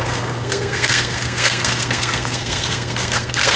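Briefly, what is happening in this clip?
Crumpled paper ball being unfolded and smoothed out by hand.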